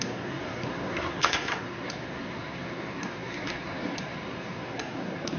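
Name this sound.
mouse and keyboard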